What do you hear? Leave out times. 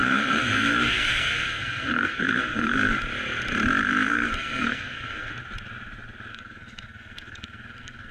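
2011 Honda CRF450R's single-cylinder four-stroke engine, heard from the rider's helmet while trail riding.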